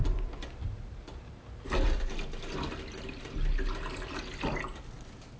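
Water running and splashing as more water is added to a stainless steel pot used as a water bath. It starts about one and a half seconds in and lasts about three seconds.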